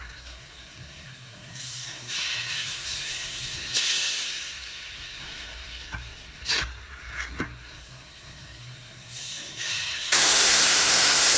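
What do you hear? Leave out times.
Factory machinery noise: a steady hum.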